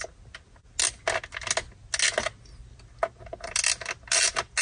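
A small Phillips screwdriver backing out tiny screws from a display housing: a series of short, irregular clicks and scrapes with brief pauses between them.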